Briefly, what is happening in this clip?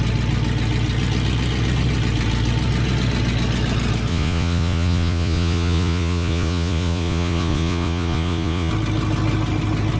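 Chevrolet Silverado pickup's engine running at a steady idle.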